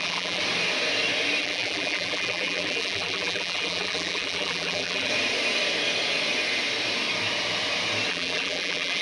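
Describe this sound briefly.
Counter-rotating brush carpet machine running steadily, its electric motor and brushes working through the carpet pile.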